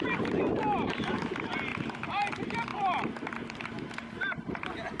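Football players shouting to one another across an outdoor pitch: many short, distant shouts from several voices, with scattered clicks and a louder rush of noise about half a second in.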